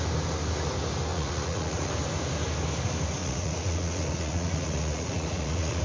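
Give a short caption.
Massey Ferguson 260 tractor's diesel engine running steadily under load, driving a PTO-powered maize sheller, with the sheller's continuous rattling and hiss as ear corn is fed through it.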